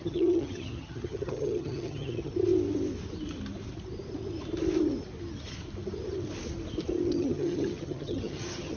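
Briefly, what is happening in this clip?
Many pigeons cooing over one another, low calls repeating all the way through.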